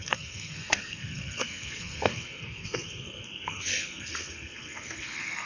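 Footsteps at a steady walking pace, about three steps every two seconds, heard as short sharp ticks over a steady high hiss.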